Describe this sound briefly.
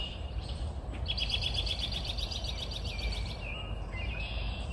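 Wild songbirds singing.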